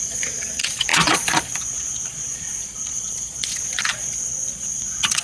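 Steady high-pitched chirring of crickets, broken by a few sharp cracks and clicks as roasted crab shells are snapped open by hand, in a cluster about half a second in and again near the end.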